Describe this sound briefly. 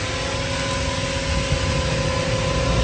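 Motorcycle engine running steadily while riding, with wind rushing over the microphone.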